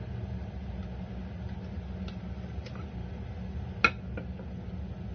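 A steady low hum, with a few light clicks and one sharp clink of dishware a little under four seconds in.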